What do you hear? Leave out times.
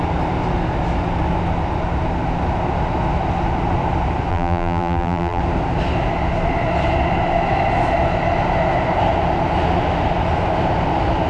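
Tokyo Metro Marunouchi Line subway train running, heard from inside the front car.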